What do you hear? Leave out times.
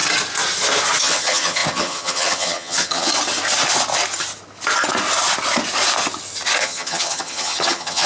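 Handling noise from unboxing: a cardboard box being opened and a plastic bag and paper manual rustling and crinkling, with small knocks and clicks.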